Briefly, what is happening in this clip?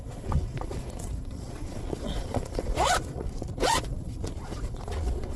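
A jacket being put on and zipped up in a car.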